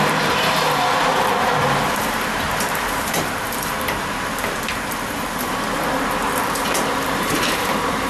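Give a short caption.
Hands squishing and kneading bone-in beef short ribs in a wet flour coating in a stainless steel bowl, with scattered sharp clicks against the bowl.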